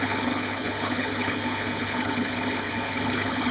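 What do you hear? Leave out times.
Wood lathe running with a steady hum while a gouge cuts green pear wood turning on it, throwing shavings.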